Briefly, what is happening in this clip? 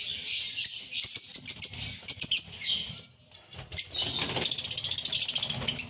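A colony of lovebirds chattering and squeaking in repeated high-pitched bursts, with brief lulls, along with wing flutters and scattered knocks and rustles.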